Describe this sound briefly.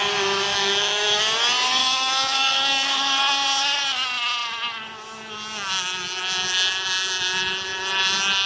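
Redline full-mod Zenoah two-stroke petrol engine of an Insane Cat gen 2 RC racing boat running at high speed, its note rising and falling several times.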